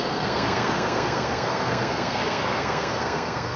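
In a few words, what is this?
traffic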